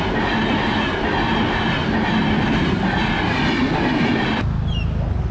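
Indian Railways passenger train coaches rolling past close by: a steady, loud rush of wheels on the rails. About four and a half seconds in it cuts off abruptly to a lower rumble.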